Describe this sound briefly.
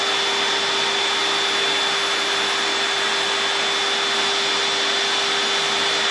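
CNC router spindle running with a steady whine as its bit cuts lettering into a white-faced board, along with the steady rush of the dust-extraction suction.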